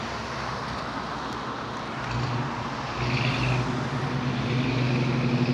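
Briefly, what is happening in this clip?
Steady road traffic on a busy street.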